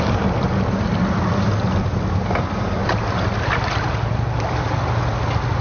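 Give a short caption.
Suzuki outboard motor on a small skiff running at idle, a steady low hum as the boat creeps in toward the dock.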